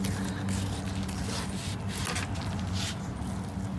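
Rapala fillet knife sliding through a coho salmon along its backbone, faint, with one sharp click a little over two seconds in. A steady low hum runs underneath.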